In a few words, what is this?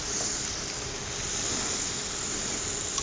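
batter sizzling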